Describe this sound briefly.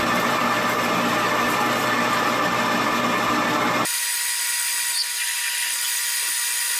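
Grizzly G4003G gunsmith's metal lathe running while the cutting tool turns down metal bar stock: a steady machine whine with a high hiss.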